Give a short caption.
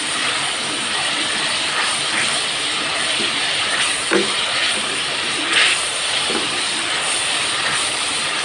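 Minced meat sizzling steadily as it fries in hot oil in an aluminium pot, stirred with a wooden spoon that scrapes against the pot a few times.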